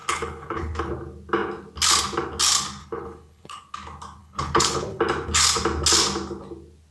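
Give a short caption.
Hand ratchet with an Allen (hex) bit clicking as it loosens the screws holding a pressure washer's pump head, in three runs of quick clicks with short pauses between.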